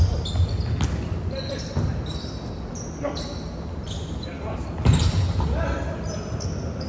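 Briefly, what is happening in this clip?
Volleyball game in a large gym: the ball being hit and bouncing on the hardwood floor, with players shouting and calling to each other, everything ringing in the hall.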